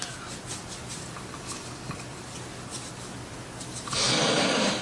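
Wooden rolling pin rolling out bread dough on a floured board: faint rubbing, then one louder rolling stroke lasting about a second near the end.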